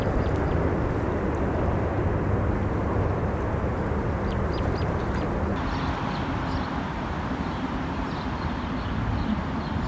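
Outdoor city ambience: a steady low rumble of distant traffic, with small birds chirping faintly now and then. The rumble changes character about five and a half seconds in.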